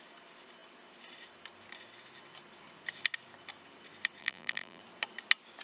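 Pieces of rice-flour and tapioca noodle dough dropped by hand into a pot of hot water, giving a quick, irregular run of about a dozen small sharp splashes from about two and a half seconds in, over a steady low hum.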